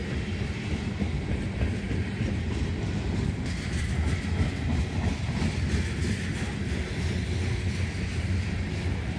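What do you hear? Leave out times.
Freight train rolling past, its wheels clicking over the rail joints above a steady rumble.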